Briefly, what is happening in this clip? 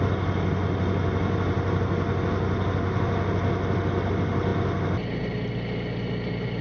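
Marine Corps amphibious assault vehicle (AAV) swimming on a river: the steady low drone of its diesel engine with water rushing along the hull.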